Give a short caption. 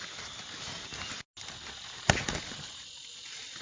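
A steady high-pitched insect buzz.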